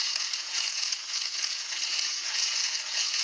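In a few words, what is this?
coffee grinder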